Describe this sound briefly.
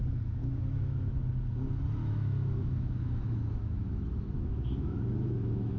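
Honda CBR250RR's parallel-twin engine breathing through a Leovince LV One exhaust with the dB killer fitted, heard from the rider's seat while riding. The exhaust note rises and falls with the throttle.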